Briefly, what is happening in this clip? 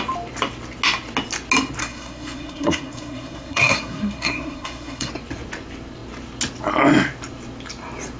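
Spoon clinking and scraping on a flat griddle pan and dishes while scooping food, heard as scattered sharp clicks.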